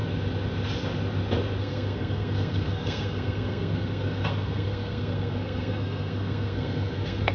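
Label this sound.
knock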